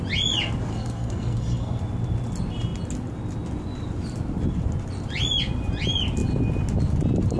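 Cockatiels feeding on sunflower seeds, with scattered small clicks of pecking and a low rustle that grows louder near the end. Three short rising-and-falling chirps: one near the start and two in quick succession about five and a half seconds in.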